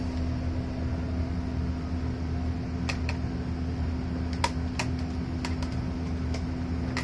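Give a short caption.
Steady hum of kitchen equipment.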